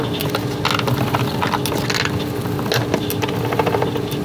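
Gloved hands working loose a metal fuel-pump access cover on the floor under a car's rear seat: scattered small clicks and taps of the plate, the sharpest knock about two and a half seconds in, over a faint steady hum.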